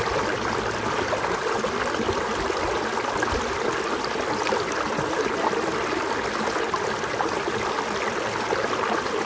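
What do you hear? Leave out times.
A shallow, rocky creek running over stones in small riffles: a steady rush of flowing water that stays even throughout.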